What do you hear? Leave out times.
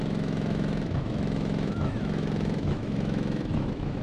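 Indistinct voices over a steady low hum, with occasional clicks.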